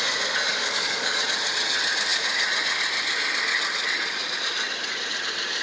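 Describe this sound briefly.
Amtrak passenger train passing close by, wheels rolling and squealing on the rails.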